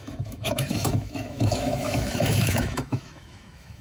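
Scraping, rustling and a few sharp knocks as a heavy extension cord is handled and pulled along.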